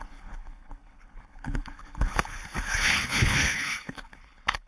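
Wind on a skier's camera and skis running on snow, then a crash: a few thumps a little after a second in, a loud rush of snow as the skier tumbles with the camera in the snow, lasting about a second and a half, and a sharp knock near the end.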